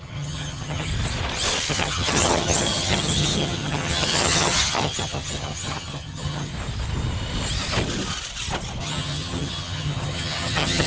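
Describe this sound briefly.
Arrma Kraton EXB 1/8-scale RC monster truck driving hard on dirt.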